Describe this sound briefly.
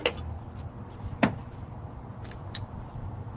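DeWalt cordless drill/driver run in three bursts while backing screws out of a computer's metal chassis.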